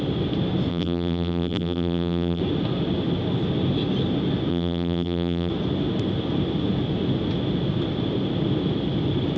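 Steady cabin noise of an Embraer E-Jet airliner climbing after takeoff, heard from a window seat: a low rumble of engines and airflow with a thin, steady high whine over it.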